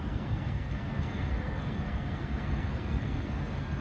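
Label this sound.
train horn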